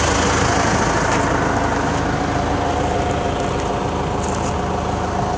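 John Deere 160LC excavator's 4.5-litre four-cylinder diesel (4045H) idling steadily: a constant low hum, with a faint steady whine above it from about a second in.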